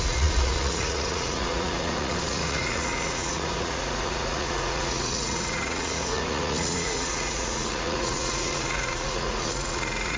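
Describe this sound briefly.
A power tool working wood, its cutting noise coming and going as the tool is pressed to the work and eased off.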